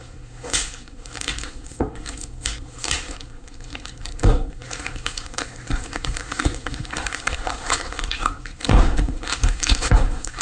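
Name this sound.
sugar dough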